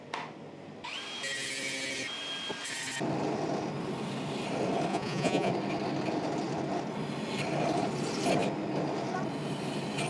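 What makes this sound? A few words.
angle grinder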